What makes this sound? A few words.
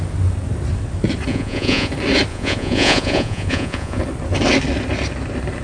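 kittens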